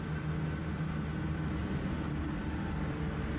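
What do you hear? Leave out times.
ABA plastic film blowing machine running.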